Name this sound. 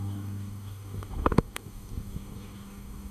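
sparkler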